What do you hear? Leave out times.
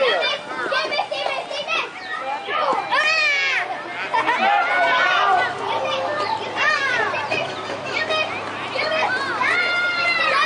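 Many children's voices calling and shouting over one another, with adult voices mixed in, as spectators and players at a youth baseball game.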